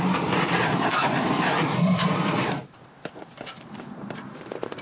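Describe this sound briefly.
Sharp cracks and snaps of firewood as kindling is split and broken, many in quick succession.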